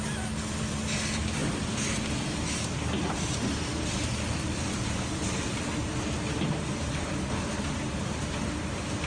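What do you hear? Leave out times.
A five-colour 1991 Miller TP 104-5 sheetfed offset press running, a steady mechanical din with a low hum.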